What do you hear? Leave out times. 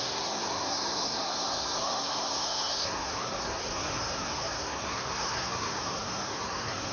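Beriev A-40 Albatros amphibious jet's twin turbofan engines running as it taxis on the water: a loud, steady rush of jet noise with a high, thin whine on top.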